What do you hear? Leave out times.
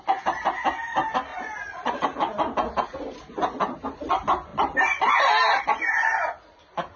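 Gamecock roosters crowing several times over a steady run of rapid clucking from the flock.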